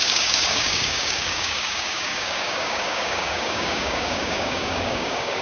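Creek water rushing steadily over rocks and a small stone spillway.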